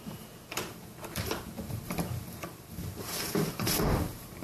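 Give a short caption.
A few scattered light clicks and knocks over quiet room tone.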